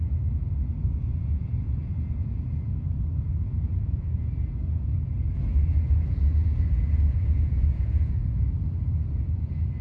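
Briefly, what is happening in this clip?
Shinkansen bullet train heard from inside the passenger cabin while it runs at high speed: a steady, heavy rumble.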